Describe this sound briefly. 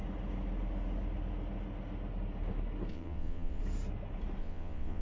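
Peterbilt 389 semi truck's diesel engine running at low speed as the truck creeps forward, a steady low drone heard from inside the cab.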